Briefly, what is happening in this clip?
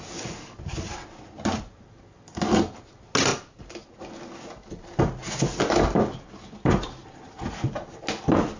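Cardboard box being handled and opened by gloved hands.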